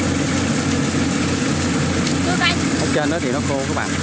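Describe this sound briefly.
Kubota DC70 Pro combine harvester running steadily under load while driving and cutting rice: its diesel engine and threshing machinery make a loud, even, unbroken drone.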